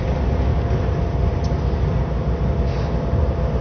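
Cabin noise inside a New Flyer Xcelsior XD60 articulated bus: a steady low drone of engine and road noise, with a couple of light rattles.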